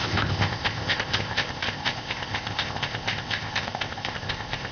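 Stuart Williamson model vertical steam engine running on live steam, quiet, with soft, even ticks at about five a second from each stroke of the engine.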